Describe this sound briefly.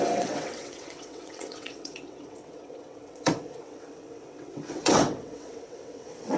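Tricity Bendix AW1053 washing machine tumbling a wash load.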